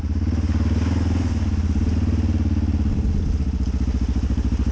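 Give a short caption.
Motorcycle engine running under way, its pitch rising and falling with the throttle, heard close from the rider's helmet.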